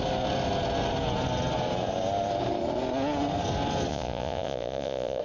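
Dirt bike engines revving up and down as they ride, heard close up from a camera on one of the bikes.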